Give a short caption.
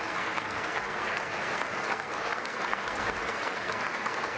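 Audience applauding after a piano performance.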